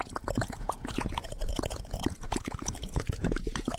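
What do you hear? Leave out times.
Close-miked wet mouth sounds: rapid clicks, smacks and pops of lips and tongue, made with hands cupped around the mouth right at the microphone, as in ASMR inaudible whispering.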